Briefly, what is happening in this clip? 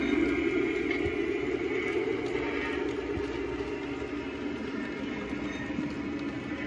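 Model diesel train running past on layout track.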